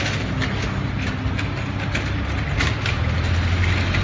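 A vehicle engine idling: a steady low hum that grows a little stronger near the end, over street noise with scattered small clicks and knocks.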